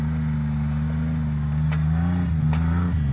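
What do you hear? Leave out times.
Isuzu Trooper's engine revving hard as its tyres spin in deep slush, struggling for traction on a snowy hill.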